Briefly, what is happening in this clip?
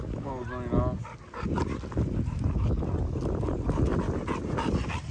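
A large XL bully dog panting heavily close to the microphone.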